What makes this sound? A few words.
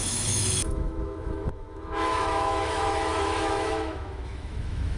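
train horn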